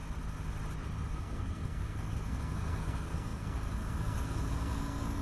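Triumph T100 motorcycle's parallel-twin engine running steadily at highway speed, about 50 to 60 mph, as a steady low drone with road and wind noise over it.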